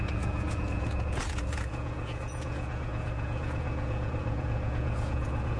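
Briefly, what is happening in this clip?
1996 Ford F350's 7.3 Powerstroke turbo-diesel V8 idling steadily, with a few sharp clicks and knocks over the top.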